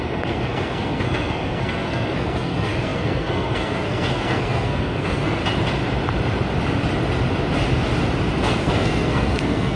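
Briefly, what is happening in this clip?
R62 subway train approaching the station, its rumble growing steadily louder as it nears.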